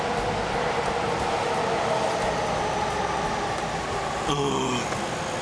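Steady running noise of a motor vehicle's engine close by on the street, a low rumble with a steady hum over it, starting abruptly just after the start.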